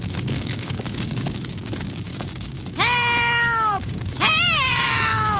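An elderly woman's voice crying out twice, two long, drawn-out, high-pitched calls for help from inside a house that is on fire.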